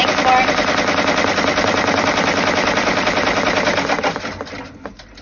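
Brother six-needle embroidery machine stitching at speed, a rapid, even clatter of needle strokes. It winds down and stops about four and a half seconds in, leaving a few separate clicks.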